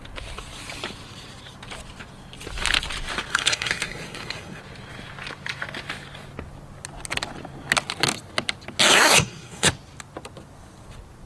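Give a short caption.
Adhesive vinyl wrap film crinkling as it is handled and peeled back off chrome window trim, lifted to reposition it and clear a wrinkle.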